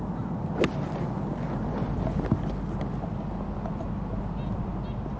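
A golf club strikes the ball once from the fairway: a single sharp crack about a second in. A steady outdoor background follows.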